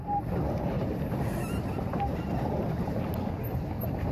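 Steady rumble of wind on the microphone mixed with water churning and lapping around a pedal boat under way.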